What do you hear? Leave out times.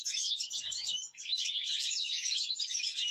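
A flock of European goldfinches chirping and twittering.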